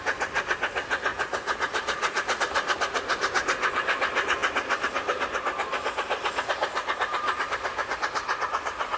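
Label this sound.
steam locomotive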